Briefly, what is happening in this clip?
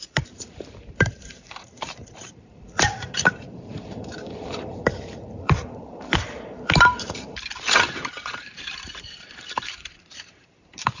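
Axe chopping and splitting firewood into kindling on a wooden chopping block: a long, irregular string of sharp knocks and cracks as the blade strikes and the wood splits.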